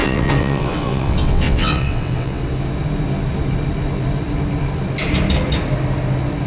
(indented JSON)
{
  "title": "Martin Buber St, Jerusalem - Elevator 2 at Bezalel Academy of Arts and Design",
  "date": "2019-03-25 15:50:00",
  "description": "Elevator (2) at Bezalel Academy of Arts and Design.\nSome people talking, Arabic and Hebrew.",
  "latitude": "31.79",
  "longitude": "35.25",
  "altitude": "811",
  "timezone": "Asia/Jerusalem"
}